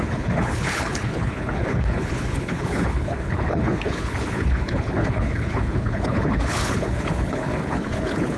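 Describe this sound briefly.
Wind buffeting the microphone over water lapping against a small boat's hull on open sea, a steady low rush with a few brief louder bumps.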